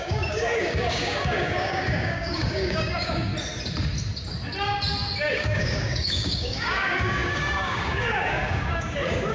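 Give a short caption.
A basketball game in an echoing gym: the ball bouncing on the hardwood floor, players' feet and shouting voices.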